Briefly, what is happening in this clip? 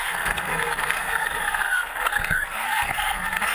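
Electric Traxxas Slash 4x4 RC truck heard from a camera mounted on it: a motor and gear whine that rises and falls with the throttle over steady tyre noise on dirt. A few sharp knocks break in along the way.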